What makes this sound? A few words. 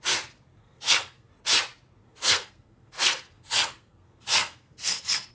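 blowing air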